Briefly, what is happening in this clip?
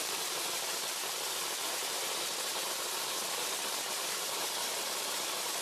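Tezutsu hanabi, a hand-held bamboo-tube firework, spraying a fountain of sparks.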